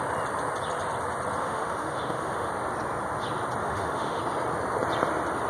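Steady outdoor hiss with a few faint, short high chirps from a small animal in the trees, spaced irregularly about a second apart.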